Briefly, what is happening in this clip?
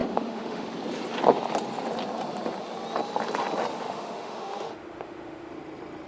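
Mercedes GLC SUV creeping over a stony dirt track, its tyres crunching and knocking over loose rocks with many sharp clicks above a steady running hum.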